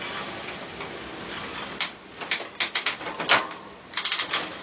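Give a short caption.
Bicycle drivetrain turned by hand: the chain runs over the rear freewheel sprockets and derailleur with a steady whir and ticking, broken by irregular clicks and clunks as it shifts. The derailleur is being adjusted because it won't shift into first gear, a fault traced to a set screw rather than the cable.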